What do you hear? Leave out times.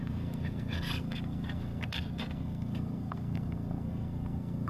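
A dog moving about in dry forest leaf litter.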